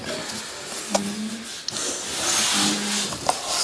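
A quiet pause in a small room: a few short, soft murmurs of a voice, and faint scratching of pens on paper as the words are written down.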